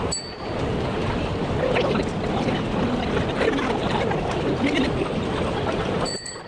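Busy shopping-mall concourse ambience: a steady rushing hubbub of crowd noise in a large echoing hall, dropping out briefly twice.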